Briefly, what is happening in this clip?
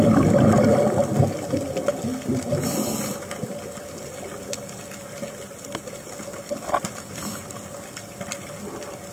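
Scuba diver breathing through a regulator underwater: three loud gurgling bursts of exhaled bubbles.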